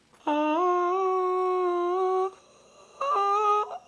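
A man's voice singing or humming one long held note for about two seconds, then a shorter second note near the end, as the backpack's main compartment is swung open.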